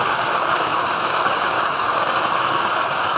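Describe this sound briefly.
Water gushing steadily from a tubewell's outlet pipe into a concrete tank, a constant splashing rush.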